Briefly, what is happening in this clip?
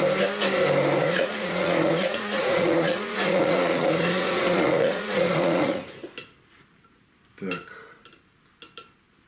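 Electric immersion blender running in a glass jar, emulsifying oil, raw egg and lemon juice into mayonnaise; its steady motor sound wavers in a regular rhythm.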